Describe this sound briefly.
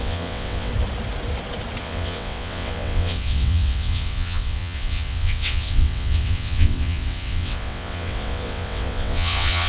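Rain falling steadily.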